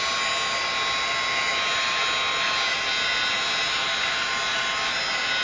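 Steady whirring hum with a faint high-pitched whine: an electric fan-type room noise running evenly, with no separate knocks or clicks.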